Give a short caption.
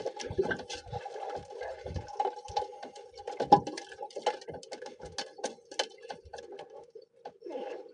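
Fishing line being worked by hand over the side of a small outrigger boat: scattered knocks and thuds against the hull.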